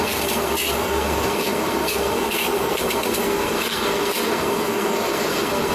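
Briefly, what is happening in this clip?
Potatoes being peeled with a hand vegetable peeler: many short scraping strokes of the blade along the skin at an irregular pace, over a steady low hum.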